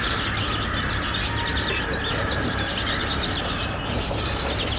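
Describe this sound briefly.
Outdoor bird chorus: American crows cawing in the background, with high twittering from pine siskins and American goldfinches.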